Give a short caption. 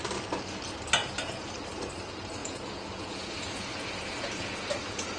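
Malpua batter sizzling as it fries in shallow hot oil in a flat non-stick pan.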